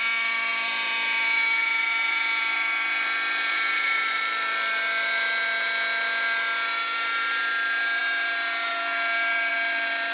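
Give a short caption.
Radio-controlled model helicopter hovering, its nitro glow engine and rotor running at a steady high-pitched whine.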